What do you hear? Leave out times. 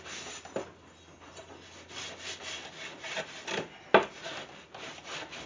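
A cloth rag rubbing and wiping along a steel lawn mower blade to spread and wipe off penetrating oil, a steady scratchy rubbing broken by a few sharp knocks.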